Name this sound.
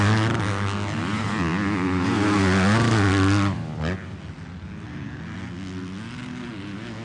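dirt bike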